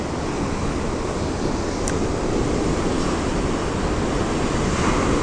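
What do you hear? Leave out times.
Rough, heavy surf breaking and washing up the sand in a steady, loud wash of sound, with wind buffeting the microphone.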